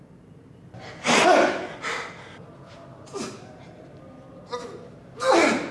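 A person's short, forceful, breathy vocal bursts, two loud ones about a second in and near the end, with smaller ones between. A low thud near the end, as a body lunges onto the floor.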